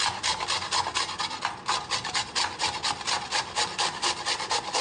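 A peeled raw mango being grated on a stainless steel hand grater: quick, even rasping strokes, about five a second.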